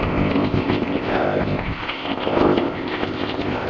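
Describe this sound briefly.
Mountain bike ridden over rough dirt singletrack: a steady rush of tyre noise with many small rattles and knocks from the bike.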